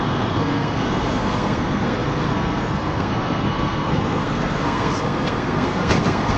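Cabin noise of a Mercedes-Benz Sprinter minibus on the move: a steady mix of engine and road noise, with a couple of short clicks near the end.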